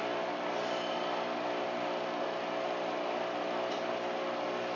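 Steady mechanical hum made of several held low tones, even throughout, with a faint click about four seconds in.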